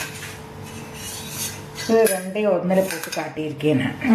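Steel on steel: a stainless-steel puttu tube and its push rod scraping and rubbing against a steel plate as the steamed puttu is pushed out. The scraping is faint at first, then about one and a half seconds in turns into louder squeaky metal scrapes.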